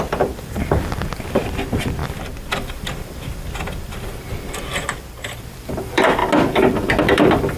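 Clicks and clinks of metal hardware as heavy 4/0 cable lugs are fitted onto DC breaker terminal studs and their nuts run down. A louder run of rattling clinks comes about six seconds in.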